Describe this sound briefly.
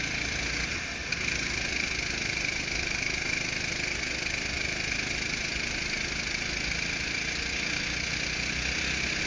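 Go-kart engine running at speed, heard from on board the kart: a steady drone that eases off briefly a couple of times.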